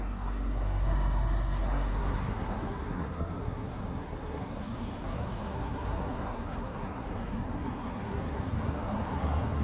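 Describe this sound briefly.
Road traffic in a village street.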